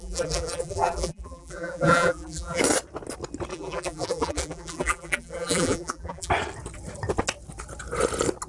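Close-miked eating: a person slurping spicy kimchi-stew broth from a wooden spoon and chewing. Several loud, breathy slurps come a second or two apart, with smaller mouth noises between them.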